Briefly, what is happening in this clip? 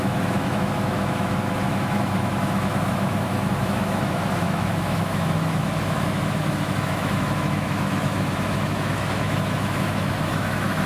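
Vintage Nuffield tractors running steadily under load, each pulling a Dronningborg trailed combine harvester that is threshing as it goes, with the engines and combine machinery blending into one continuous mechanical drone.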